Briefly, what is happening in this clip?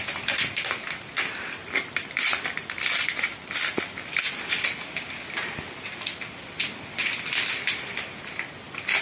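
Panini trading-card packet torn open and the cards inside handled and flicked through: faint, irregular crinkling of the wrapper and many sharp clicks as the cards are sorted.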